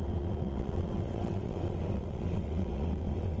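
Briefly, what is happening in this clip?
Lima Metro Line 1 electric train running at speed, heard from inside the car by the gangway.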